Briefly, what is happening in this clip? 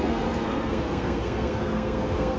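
Steady low engine-like hum over outdoor city background noise.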